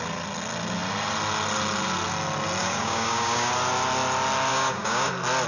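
Engines of several compact demolition-derby cars revving hard together, their pitches rising and falling as the drivers work the throttle, with a quick run of up-and-down revs about four and a half seconds in.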